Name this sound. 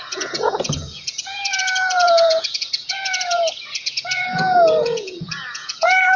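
kitten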